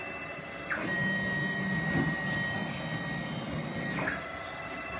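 Stepper motors of a home-built CNC router giving a steady high whine, then from about a second in driving the router carriage along the gantry for about three seconds with a louder, lower-pitched whine and a rumble, before settling back to the steady whine.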